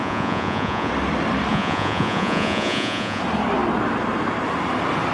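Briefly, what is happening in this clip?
Tuned cars driving past one after another, with engine and tyre noise throughout.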